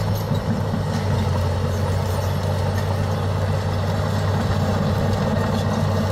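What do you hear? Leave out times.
A 200-horsepower Caterpillar crawler bulldozer's diesel engine running hard as the dozer pushes into trees and brush.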